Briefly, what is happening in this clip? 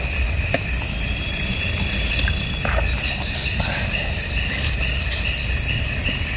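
Night-time insect chorus of crickets, a steady high-pitched trilling, with a few faint clicks.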